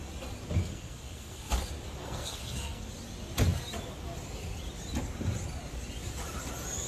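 Electric RC stadium trucks running: the faint whine of their electric motors rising and falling over a steady hiss, with several sharp thuds, the loudest about three and a half seconds in.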